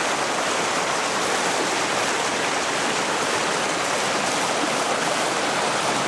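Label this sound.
floodwater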